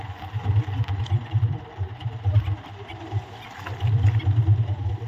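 Small fishing boat's engine idling with a low, uneven throb, over a steady hiss of water and wind.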